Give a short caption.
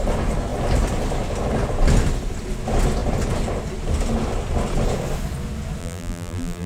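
Interior of a MAZ-105 city bus under way: a steady low engine and road rumble, with several knocks and rattles from the body and doors.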